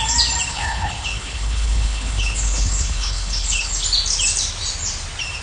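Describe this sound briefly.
Several birds chirping with many short, quick calls, one repeating a short note again and again, over a low steady rumble.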